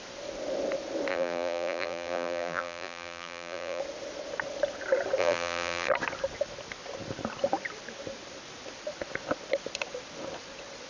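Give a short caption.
Underwater sound picked up by a submerged camera: muffled sloshing water movement that swells and fades, with scattered sharp clicks and crackles.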